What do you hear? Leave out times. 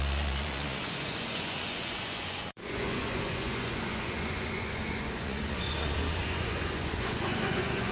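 Maruti Suzuki S-Cross DDiS diesel engine running at idle, a steady low hum, while hydroxy gas is fed into its air intake for decarbonization.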